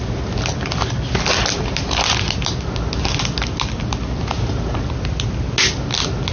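Plastic crinkling and crackling with scattered sharp clicks, the loudest about five and a half seconds in and a cluster near the end, as the plastic case of a DIY 18650 power bank box is handled.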